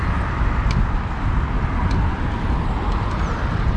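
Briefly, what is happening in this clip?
Road traffic passing on a city street, over a steady low rumble.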